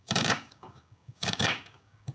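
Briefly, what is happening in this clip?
Kitchen knife slicing a red onion on a wooden cutting board.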